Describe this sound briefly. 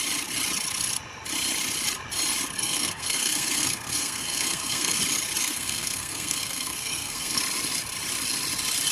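Hand-held turning chisel cutting into a spinning wooden blank on a wood lathe: a steady scraping noise, broken again and again by brief pauses as the tool lifts off the wood.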